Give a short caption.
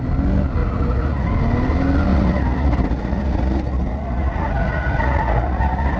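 Turbocharged BMW M50B30 straight-six in a drift-built Ford Scorpio, heard from inside the cabin, revving up and down over and over through a run of drifts, with tyres skidding on the track.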